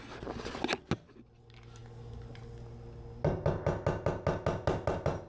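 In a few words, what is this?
running water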